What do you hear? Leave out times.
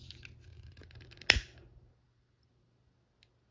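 Utility lighter being worked at a jar candle.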